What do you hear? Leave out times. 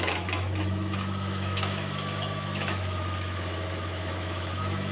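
Mini excavator's diesel engine running steadily, its pitch shifting as the hydraulics take load while the boom swings and digs, with a faint hydraulic whine.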